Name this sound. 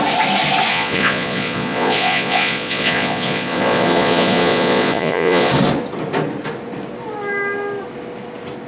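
water tap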